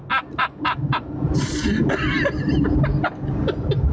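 A person's voice making a quick run of short, staccato sounds, with a brief hiss about one and a half seconds in.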